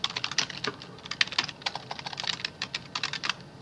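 Typing on a computer keyboard: a quick run of keystrokes that stops shortly before the end.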